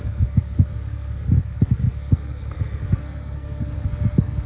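A truck engine idling with a steady low hum, with irregular soft low thumps from a handheld camera being moved.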